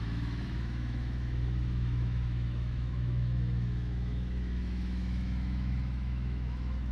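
Outboard motor of a canal tour boat running steadily as it passes under the bridge, an even low hum.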